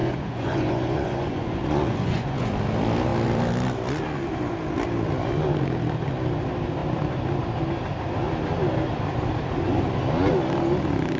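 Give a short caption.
Kawasaki KLX110 pit bike's small four-stroke single engine running on a dirt track, its pitch climbing and dropping again and again as the rider revs it and backs off through corners and jumps.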